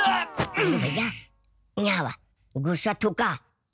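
A cricket trills as a thin, steady, high tone that comes and goes, starting about one and a half seconds in. It sits under short bursts of voices that carry no clear words.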